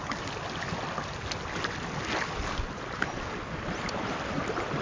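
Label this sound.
waves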